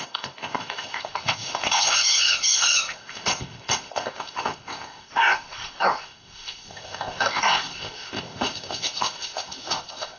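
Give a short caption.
A dog's squeaky toy squeaking again and again as small dogs chew and shake it.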